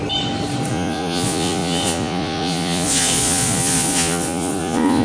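Electrical tape being pulled off its roll with a rasping screech about three seconds in. Then come knocks and rubbing as the tape is pressed onto the plastic case of a sealed lead-acid battery; the loudest knock is about four and a half seconds in.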